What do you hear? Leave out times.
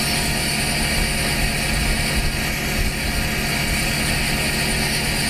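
A 2012 LML Duramax 6.6-litre V8 turbodiesel idling steadily after a cold start, running through a 5-inch straight pipe with no muffler, out an 8-inch axle-dump tip.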